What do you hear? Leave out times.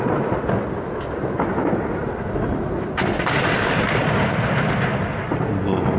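Heavy gunfire from an armed clash: a dense, continuous crackle of shots.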